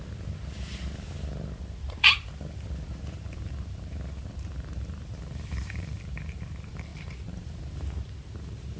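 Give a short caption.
A kitten purring steadily while it is stroked, a faint low rumble, the sign of a contented cat.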